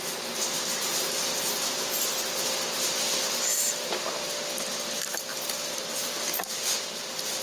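Steady hiss with a faint steady hum, and a few light clicks and taps from a fishing rig's small parts being handled and set down on a board. The rig has metal swivels, a sinker and a plastic mesh feeder basket, and the clicks come in two pairs, the louder pair near the end.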